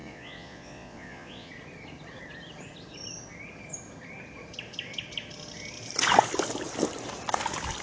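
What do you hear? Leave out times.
Small birds chirping over a quiet pond.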